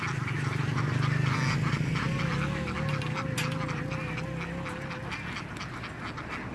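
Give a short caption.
A large flock of domestic laying ducks quacking continuously in a dense, overlapping chatter.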